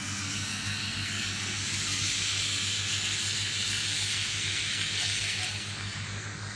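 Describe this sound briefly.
Diesel tractor engine driving a wheat thresher, a steady low drone with a hissing rush of the threshing machine over it.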